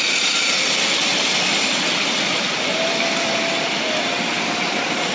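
Zip line trolley running along the steel cable, a steady hiss that slowly fades as the rider moves away down the line.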